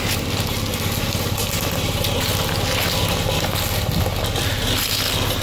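Chevrolet Colorado ZR2 pickup crawling slowly down a dirt trail: a low steady engine hum under scattered crackles of tyres rolling over dirt, with a brief hiss about five seconds in.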